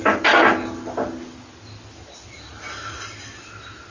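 A short clunk from steel hitch parts being handled about half a second in, with a couple of fainter knocks over the next second, then near silence.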